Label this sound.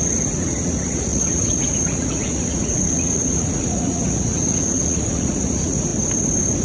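insect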